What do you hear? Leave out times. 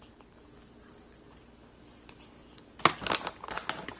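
Cat eating soft food from a stainless steel bowl, with quiet chewing and small clicks.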